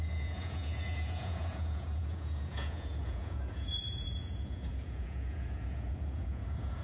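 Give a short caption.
Double-stack intermodal train of container-laden well cars rolling past close by: a steady low rumble of wheels on rail.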